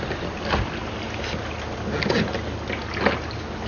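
Oars of a wooden lapstrake rowboat dipping and pulling through calm lake water, giving several short splashes over a faint steady wash of water.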